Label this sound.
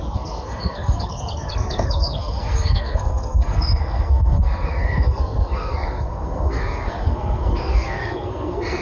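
bird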